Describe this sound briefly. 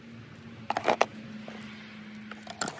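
Cardboard boxes and packaging being handled: irregular taps, knocks and rustles as small camera boxes are lifted out, their flaps opened and bagged cables set down.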